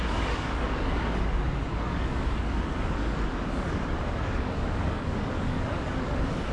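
Busy city street ambience: a steady wash of road traffic from passing cars and taxis, with no single sound standing out.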